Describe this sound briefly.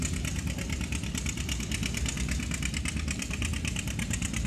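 Vintage John Deere tractor's engine running hard under load as it drags a weight-transfer sled down a pulling track, a steady low pulsing beat that grows slightly fainter as the tractor moves away.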